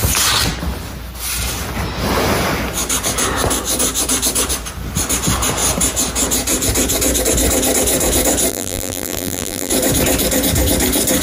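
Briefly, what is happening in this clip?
Sharpie marker rubbing back and forth on paper as an area is coloured in.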